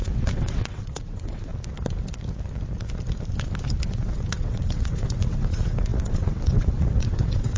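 Campfire crackling, with frequent irregular sharp pops over a steady low rush.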